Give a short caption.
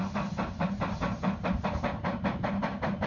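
Narrow gauge steam locomotive getting a train under way.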